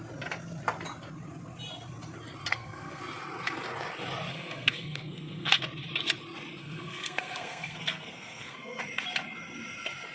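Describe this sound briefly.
Scattered metallic clicks and clinks as the brake shoes, return springs and adjuster of a Toyota Hilux Revo rear drum brake are worked into place by hand on the backing plate, over a steady low background hum.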